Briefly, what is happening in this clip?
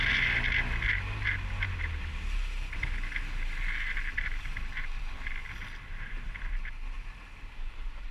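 Outboard motor driving a small open fishing boat, with water hissing and splashing along the hull.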